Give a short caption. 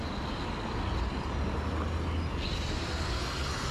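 Steady running noise of a moving vehicle: a continuous low rumble.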